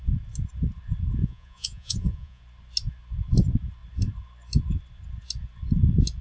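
Small hand tools handled at a microsoldering bench: about a dozen sharp, irregular clicks and ticks of metal tools touching each other and the iPad logic board, with dull low knocks of handling against the bench.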